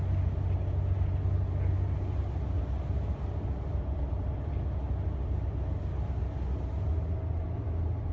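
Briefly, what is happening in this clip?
Volvo D8K six-cylinder diesel and ZF EcoLife automatic of a Volvo B8RLE bus under way, heard from inside the cabin: a steady low engine drone with road noise, the engine note shifting in steps a few times.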